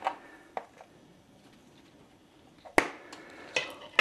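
Sharp clicks and knocks of kitchen utensils and containers being handled: a few faint ones in the first second, then louder ones about three seconds in and near the end.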